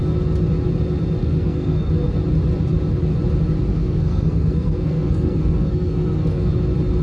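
Cabin noise inside an Airbus A320-216 taxiing, heard from a window seat over the wing: a steady low rumble from its CFM56 engines and rolling gear, with a few faint steady whine tones above it.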